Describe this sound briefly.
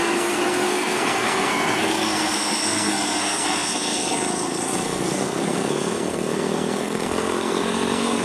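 A Hino dump truck's loud air horn, likened to a cruise ship's horn, sounds at length over its diesel engine as it climbs, its pitch bending up and down.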